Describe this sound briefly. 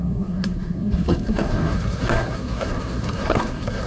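Mountain bike riding over a rough, muddy dirt trail: steady tyre noise with irregular clicks and knocks as the bike rattles over bumps.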